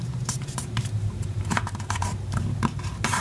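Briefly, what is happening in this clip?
A sheet of printer paper being folded and creased by hand, with scattered light scrapes and clicks.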